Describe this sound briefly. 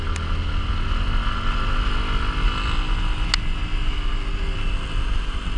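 Dual-sport motorcycle engine running under way, its pitch rising and falling several times as the rider works the throttle and gears. A few sharp ticks cut through the engine.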